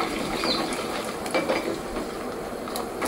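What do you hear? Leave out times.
Slotted wooden spatula stirring and scraping in a small kadai, with irregular light knocks against the pan, while peanuts, dals and dried red chillies fry in oil with a faint sizzle.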